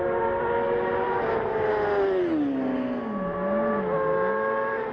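Racing motorcycle engine at high revs, its pitch falling steadily over about two seconds, then briefly rising and dropping again before it levels off.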